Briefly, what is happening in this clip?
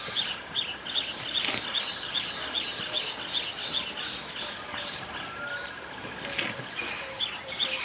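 Birds calling in the bush.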